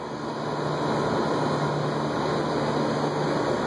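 Trane Voyager packaged rooftop HVAC unit running, a steady mechanical hum with a low drone underneath, a little louder after the first second.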